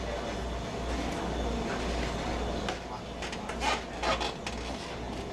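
Audience applauding with a murmur of voices, a dense patter of claps with a few sharper, louder claps about three and a half to four and a half seconds in.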